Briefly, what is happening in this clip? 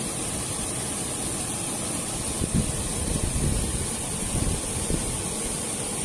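Steady rush of river water spilling over a small concrete weir.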